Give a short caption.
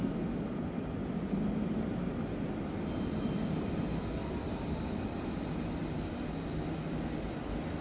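Rail vehicles moving through underground stations: a steady low rumble with a humming drone, a light-rail tram and a metro train.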